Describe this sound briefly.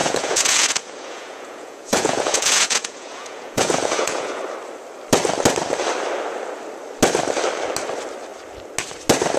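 Aerial fireworks bursting overhead.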